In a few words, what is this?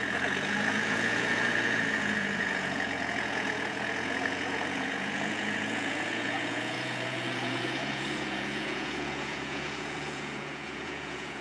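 armoured car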